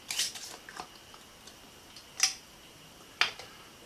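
Metal screw lid being twisted off a glass jar: several short clicks and scrapes spread over a few seconds, the last of them likely the lid being set down on a wooden cutting board.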